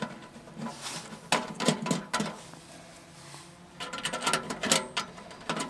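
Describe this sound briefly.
Light metallic clicks, taps and rattles of a Pomoly Traveller 3 tent wood stove being assembled by hand as the chimney collar is fitted onto the stove top. The clicks come in irregular clusters.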